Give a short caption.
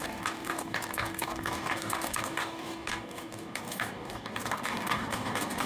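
A spoon stirring a thick face-pack paste in a small bowl, knocking and scraping against the sides in irregular clicks.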